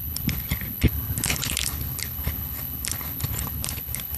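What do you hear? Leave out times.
A Funko Soda can's packaging being torn and peeled open by hand, in crackling, tearing bursts.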